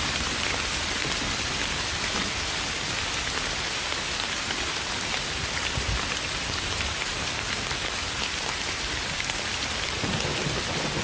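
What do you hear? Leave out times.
Steady soft rain falling on grass and leaves.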